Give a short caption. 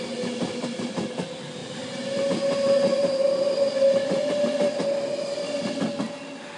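Class 390 Pendolino electric train accelerating away from a platform, with an electric whine that rises slowly in pitch and wheels clicking over the rail joints.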